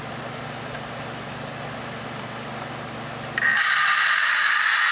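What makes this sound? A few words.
electric motor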